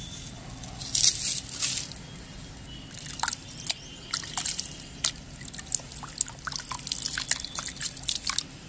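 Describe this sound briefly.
Hands crumbling a sand-and-cement block in a plastic basin of water, sloshing and splashing the muddy water with irregular drips and trickles, over a steady low rumble.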